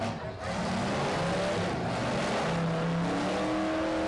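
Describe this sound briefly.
Several demolition derby cars with their engines revving hard, the pitch rising and falling over and over in a loud, continuous din.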